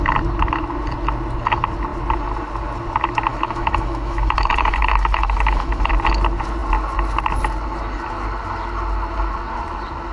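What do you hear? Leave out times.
A bicycle ridden over asphalt and footpath, heard through a handlebar-mounted action camera: a steady low wind rumble on the microphone, tyre noise, and constant small rattles and clicks.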